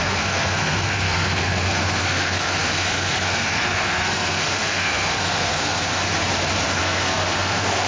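Boeing 747-400 freighter's four jet engines running at taxi power as the aircraft moves slowly along the ground: a steady, even rush of engine noise with a low hum beneath it.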